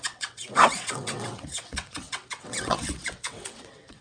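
Boxer puppy at play giving short high-pitched squeaks and yelps, mixed with scuffling and clicking; the loudest cry comes about a second in, another just before three seconds.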